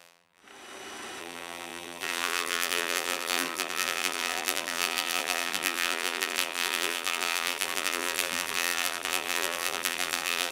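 Electric drill starting about half a second in and running steadily as it drives a GRK-50 walnut cracker. About two seconds in, walnuts start going through the cracker and their shells break in a loud, dense crackling over the drill's motor.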